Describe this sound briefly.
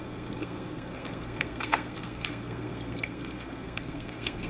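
A cat crunching and chewing small bites of food, with sharp clicks of chopsticks against a plastic bowl scattered throughout.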